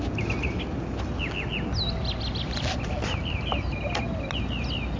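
Small birds chirping in quick repeated short phrases, with two sharp clicks a little after four seconds in.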